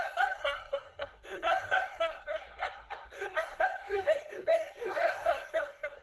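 Loud, unbroken laughter: a quick run of high-pitched ha-ha bursts, several a second.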